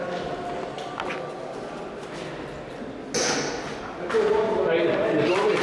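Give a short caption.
Airsoft guns firing in quick bursts of sharp cracks.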